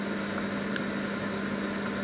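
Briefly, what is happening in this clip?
Panasonic microwave oven running: a steady low hum with an even fan-like rushing noise, and a few faint ticks along the way.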